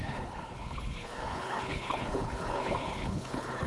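Wind rumbling on the microphone over open water around a drifting boat, with a faint steady hum beneath and a few small ticks.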